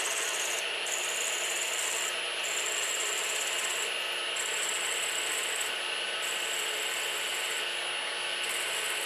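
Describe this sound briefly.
A milling machine spindle runs steadily while a drill counter-drills a tapped hole in a metal block, over a constant hum and the hiss of cutting.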